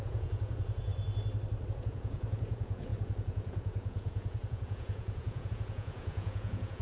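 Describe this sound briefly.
Motorcycle engine running steadily under way, a low, even engine note with its fast firing pulses, over road and wind noise.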